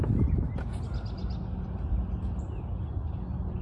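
Rear seat cushion of a BMW 535i being pried loose, with one sharp click just after the start as it pops off its retaining clips, then a few softer knocks. Birds chirp faintly over low, steady background noise.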